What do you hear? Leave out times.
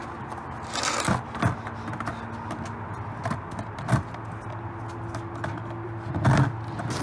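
Skateboard clattering on concrete and a plastic grind ramp.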